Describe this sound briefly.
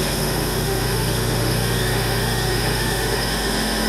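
Butane micro torch burning with a steady hiss while it heats a solder joint on a silver case, under a steady low hum.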